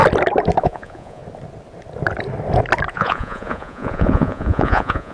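Seawater sloshing and gurgling around a camera held at the water's surface, dipping in and out of the water, in irregular splashy surges.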